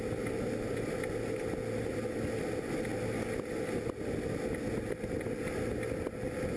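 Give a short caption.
Fishing boat's engine running at steady cruising speed, a loud constant drone that does not change, mixed with the rush of the wake and wind over the boat.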